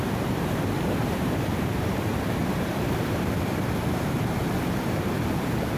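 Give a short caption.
Steady rush of river rapids, water pouring over and around boulders.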